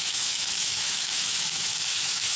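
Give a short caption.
Sliced onions and green chillies sizzling in hot oil in a nonstick frying pan while a slotted spatula stirs them.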